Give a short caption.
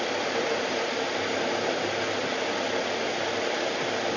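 Steady background hiss with a faint, even hum underneath and no distinct events, typical of room noise from a fan or air conditioner picked up by the recorder.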